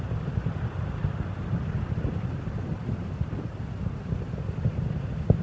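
Steady low rumble of Space Shuttle Endeavour's ascent: its two solid rocket boosters and three main engines burning.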